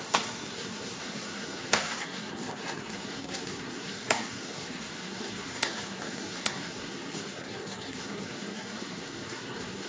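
A ladle stirring simmering prawn curry in a stainless steel kadai, with a few sharp clicks of the ladle against the pan over a steady low hum.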